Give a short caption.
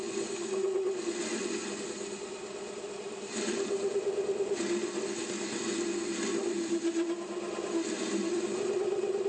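Lathe parting tool cutting a groove into spinning bar stock, giving a loud, wavering, pitched chatter over the running lathe.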